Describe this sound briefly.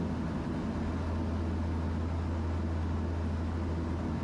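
Steady low drone of a de Havilland Canada DHC-6 Twin Otter's twin turboprop engines and propellers, heard from inside the cabin.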